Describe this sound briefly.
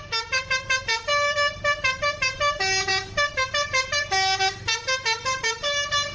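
Basuri multi-tone 'telolet' horn on a tour bus playing a fast tune of short, quick notes.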